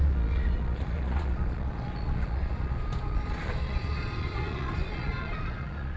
walking in the Traditional Market, Waiting for the train, Sony PCM D50 + Soundman OKM II
台北市 (Taipei City), 中華民國